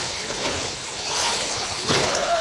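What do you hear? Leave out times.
2WD short course RC trucks racing on an indoor dirt track: a steady mix of electric motor whine and tyre noise.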